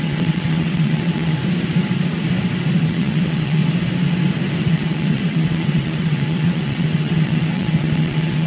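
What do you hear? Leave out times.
Steady cabin noise inside a Boeing 787-8 on final approach, heard from a seat over the wing: a low, even rumble of airflow and engines with a faint steady high tone above it.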